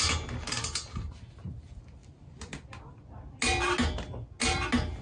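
Hand wrench clinking on a bolt of an engine's bottom end as it is tightened, with two sharp metallic clicks about a second apart near the end.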